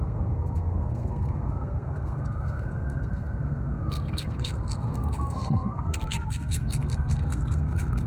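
An emergency siren wailing, its pitch sweeping slowly up and down, with two wails overlapping, over a steady low hum. From about three and a half seconds in, quick crisp clicks of a striped skunk chewing dried mealworms.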